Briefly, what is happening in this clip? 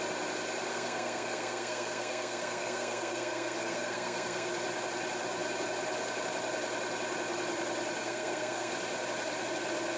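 Grizzly G0765 7x14 mini lathe running steadily while a freshly ground high-speed steel tool takes a hand-fed cut of about fifty thousandths in 1-inch aluminum round stock, hogging the metal away with no trouble.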